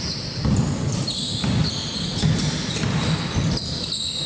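Basketball game play on an indoor court: the ball bouncing and hitting the floor, with short high squeaks from sneakers on the court.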